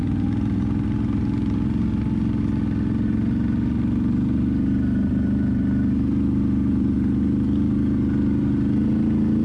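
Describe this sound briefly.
ATV engine running steadily under way, its pitch drifting gently up and down with the throttle.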